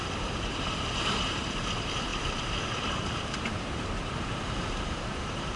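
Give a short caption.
Small sea waves washing and splashing over shoreline rocks, a steady wash of water noise. A faint pitched sound swells and fades several times over it.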